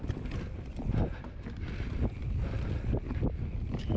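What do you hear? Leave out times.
Mountain bike riding fast down a dirt forest trail, with heavy wind buffeting on the microphone, tyres on loose dirt and frequent knocks and rattles from the bike over bumps.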